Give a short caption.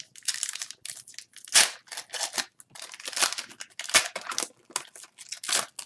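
An Upper Deck hockey card pack wrapper being torn and crinkled by hand: a run of irregular ripping and rustling.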